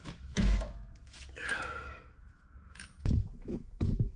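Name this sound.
hand tools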